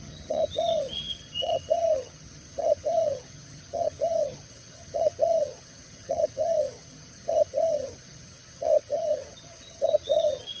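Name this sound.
dove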